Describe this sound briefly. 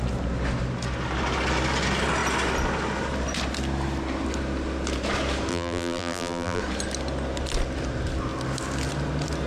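An engine running steadily at constant speed.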